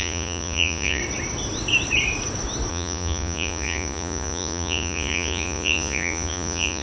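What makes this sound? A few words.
insects and birds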